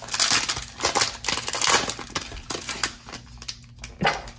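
A foil trading-card pack being torn open, its wrapper crinkling and crackling in quick bursts for about three seconds, then a single short tap about four seconds in as the cards come out.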